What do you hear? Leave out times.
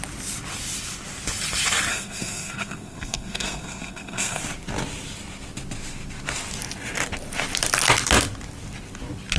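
Paper journal pages being turned and handled, rustling and crinkling in scattered bursts.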